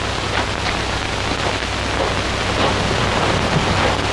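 Steady hiss and faint crackle of an old film soundtrack over a low steady hum, with a few faint clicks.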